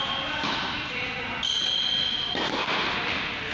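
Tennis balls struck by rackets and bouncing on an indoor hard court during a doubles rally, the hits echoing in the large hall; the sharpest hit comes about two and a half seconds in. Two long high squeaks are heard, one near the start and a louder one about one and a half seconds in.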